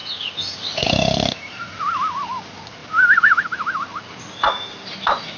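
Young monkey vocalizing: a short harsh cry about half a second in, then two wavering, warbling squeals. Two sharp clicks follow near the end.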